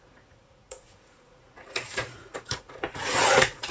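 A paper trimmer's scoring blade drawn along its track, scoring a fold line into a sheet of scrapbook paper. There is a small click about a second in, then a scraping rasp in the second half, loudest shortly before the end.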